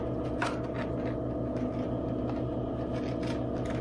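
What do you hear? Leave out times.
Light clicks and scrapes of serving spoons and forks against paper plates and plastic takeout containers as food is dished out.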